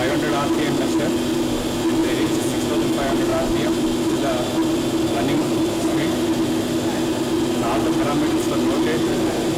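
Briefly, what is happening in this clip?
A 3 MW condensing steam turbine running on a no-load steam trial. It gives a loud, steady drone with a strong, even hum that does not change.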